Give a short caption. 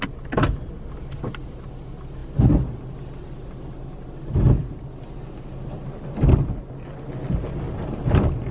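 Automatic car wash heard from inside the car.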